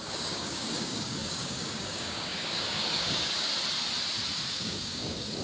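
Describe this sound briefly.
Sea surf breaking and washing up a pebble beach.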